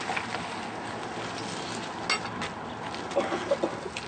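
Hurst hydraulic spreader being handled and stood upright on its tips: one sharp metal knock a couple of seconds in, then a few light clinks near the end, over a steady background hiss.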